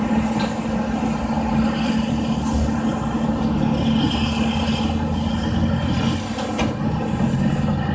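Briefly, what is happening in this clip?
Heavy diesel engines of a Caterpillar D11 bulldozer and a wheel tractor scraper working under load as the dozer push-loads the scraper.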